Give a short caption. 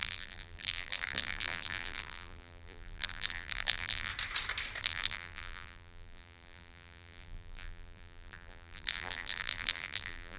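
Aerosol spray paint can in use.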